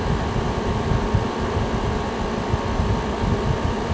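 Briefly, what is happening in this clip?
2011 Frigidaire FRA052XT7 5,000 BTU window air conditioner running: a steady hum of its fan and airflow with a few steady tones.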